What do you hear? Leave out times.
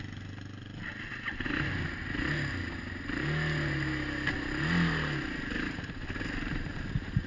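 Dirt bike engine running.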